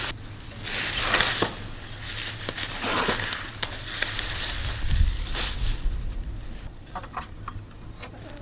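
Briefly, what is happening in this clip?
Fresh radish greens rustling and crackling as they are sorted and pulled apart by hand, in irregular bursts.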